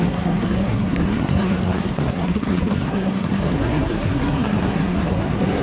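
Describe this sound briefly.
Multirotor drone's motors and propellers buzzing steadily in flight, the pitch shifting slightly as it manoeuvres, with wind noise on the onboard microphone.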